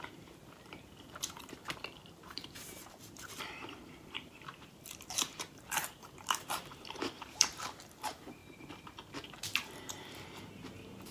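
Close-miked mouth sounds of a person biting and chewing a pickle, with irregular crisp crunches and wet clicks.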